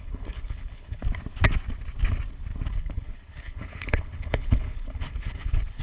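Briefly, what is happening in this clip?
Mountain bike clattering and rattling down a rough dirt trail, with sharp knocks as the wheels hit bumps over a steady low rumble of wind and ground noise on the camera's microphone.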